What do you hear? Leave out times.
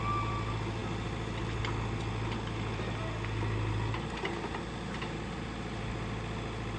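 Diesel engines of a JCB 3DX backhoe loader and a tractor running steadily while the backhoe arm works.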